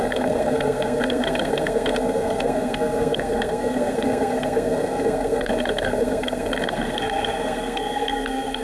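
Riding noise picked up by a bicycle-mounted video recorder: a quiet steady hum with frequent small ticks and rattles from the moving bike and mount.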